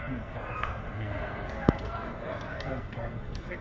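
One sharp knock of a softball pitch arriving at home plate about two seconds in, over the chatter of players and spectators.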